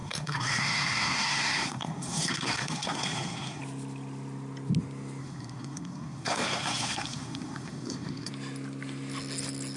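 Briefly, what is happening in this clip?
A boat engine humming steadily at idle.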